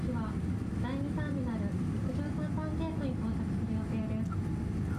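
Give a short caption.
A cabin attendant's announcement over the aircraft PA, heard over the steady low rumble inside the cabin of a Boeing 787-8 as it taxis after landing.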